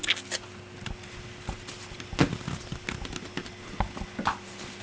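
Scattered small crunches, clicks and knocks as a man bites into and chews an apple and shifts about, over a faint steady hum.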